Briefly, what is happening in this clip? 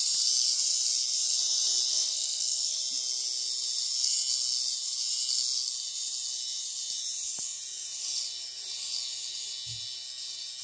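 Ardesto LSH-Y1 electric fabric shaver starts abruptly and runs steadily, a high whirring of its spinning blades as it is passed over knit fabric, shaving off pills.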